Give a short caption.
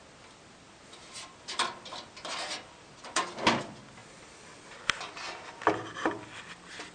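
Stamped sheet-metal motherboard I/O shield being pressed and snapped into a computer case's rear opening: irregular metallic clicks, snaps and short scraping rattles as it is worked into place.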